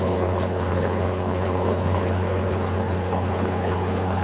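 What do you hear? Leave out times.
Heavy diesel engine of earthmoving machinery running steadily: a continuous low hum whose pitch shifts only slightly now and then.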